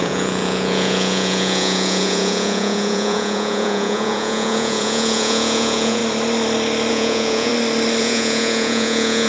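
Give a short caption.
Turbocharged diesel pickup truck engine at full throttle pulling a weight sled: it builds.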